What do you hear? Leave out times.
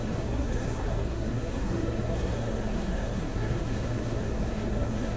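Tour helicopter's turbine engine and main rotor running steadily, heard from inside the cabin: a dense low rumble with a steady high whine over it.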